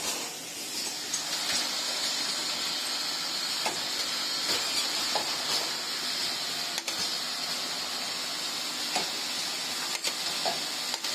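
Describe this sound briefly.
Automatic screw-capping machine for glass bottles running.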